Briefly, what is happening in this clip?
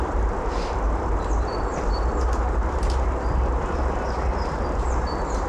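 Wind rumbling on the microphone, with small birds giving short, high chirps again and again throughout.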